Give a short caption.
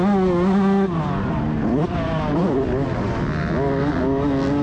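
Yamaha YZ125 two-stroke motocross bike engine under hard riding, its pitch climbing and dropping over and over as the throttle is worked and the gears change.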